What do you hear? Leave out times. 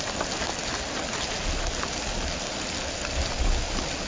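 Food sizzling in a frying pan, with scattered pops and crackles.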